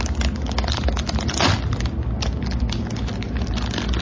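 Plastic wrapper of a Tsum Tsum mystery pack crinkling and crackling as fingers work inside it to pull the toy out, with one louder crackle about one and a half seconds in.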